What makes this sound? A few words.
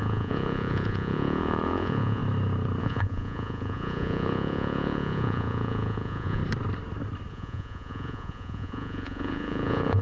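motorcycle engine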